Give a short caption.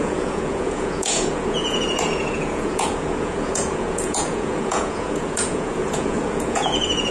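Sand slime being pressed flat and poked with a fingertip on a hard floor, giving about a dozen sharp pops and clicks at irregular intervals.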